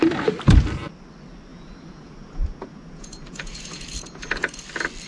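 A small crappie released over the side of a boat drops back into the lake with a single short splash about half a second in. From about halfway on, faint scattered clicking and light rattling.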